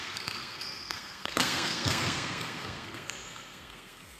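A football being kicked and hit, with two heavy thuds about one and a half and two seconds in.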